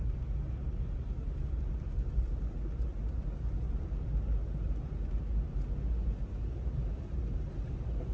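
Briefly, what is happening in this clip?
Car driving on a rain-soaked road, heard from inside the cabin: a steady low rumble of engine and road noise.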